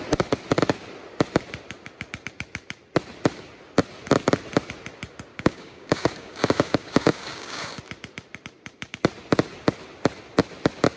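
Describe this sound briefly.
A 180-shot "Under Lock & Key" fireworks cake firing shot after shot in rapid succession.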